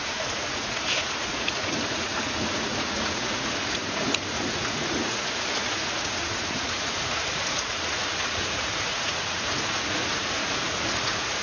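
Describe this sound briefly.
Heavy rain falling steadily in a severe thunderstorm.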